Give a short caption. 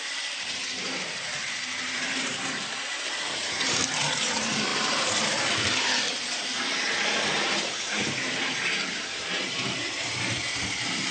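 Model trains and a model double-deck tram running on the layout's track.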